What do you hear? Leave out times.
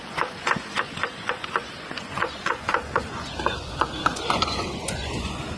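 A kitchen knife chopping garlic cloves on a wooden cutting board: quick runs of sharp knocks with short pauses between them.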